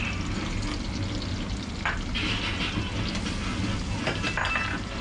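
Dumplings frying in a pot of hot oil: a steady sizzle with scattered crackles and a few sharper pops.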